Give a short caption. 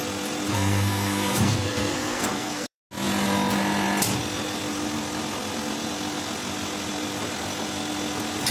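Hydraulic press's electric motor and pump running with a steady hum, with a few metal knocks and clanks from the dies.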